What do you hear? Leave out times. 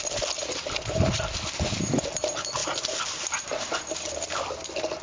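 An English bulldog making excited dog noises as she races around with her ball.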